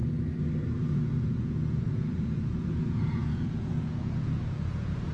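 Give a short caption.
Large wall-mounted ventilation fans running: a loud, steady low drone with a constant hum.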